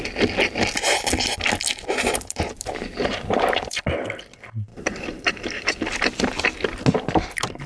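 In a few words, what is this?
eating noodles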